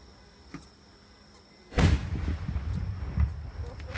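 An aerial firework shell bursts with a sudden loud boom about two seconds in, followed by a low rumbling echo that carries on.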